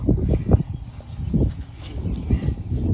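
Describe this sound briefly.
Gusty wind buffeting the microphone in irregular low rumbles, with a paper bag crinkling as it is crumpled by hand.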